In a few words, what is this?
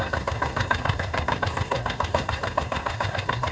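tractor engine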